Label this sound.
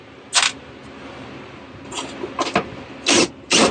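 cordless drill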